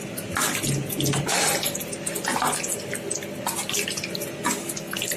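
Bare hand mixing marinated chicken pieces in a steel bowl: irregular wet squelches and smacks as the coated meat is turned over, above a faint steady hum.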